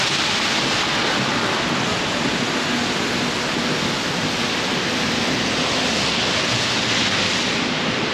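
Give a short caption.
Steady hiss of rain on a wet city street with traffic noise.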